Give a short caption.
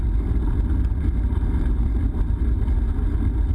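Steady low rumble of wind and riding noise buffeting a GoPro's microphone on a moving bicycle.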